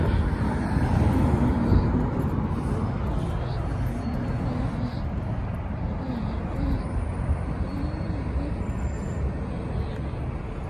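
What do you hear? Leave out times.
Street traffic.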